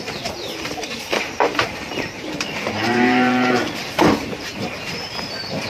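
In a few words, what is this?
cow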